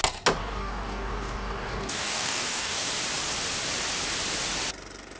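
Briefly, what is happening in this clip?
Analog television static: a loud, steady white-noise hiss.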